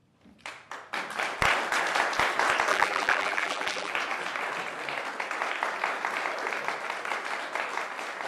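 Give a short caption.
Audience applause.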